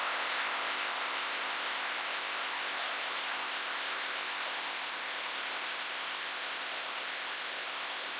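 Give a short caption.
Waterfall cascading down a steep rock face: a steady, even rush of falling water.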